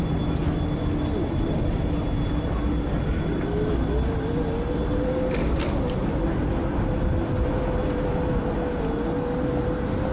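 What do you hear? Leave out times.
City street traffic noise.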